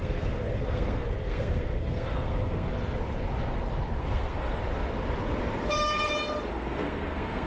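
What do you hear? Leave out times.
City traffic and wind noise on the microphone of a moving bicycle.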